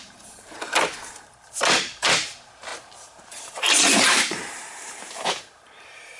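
Wooden chicken crate being handled: a few sharp wooden knocks and clacks, with a louder scraping rattle about three and a half seconds in as the crate's wooden door or slats are moved.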